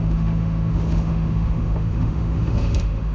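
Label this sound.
car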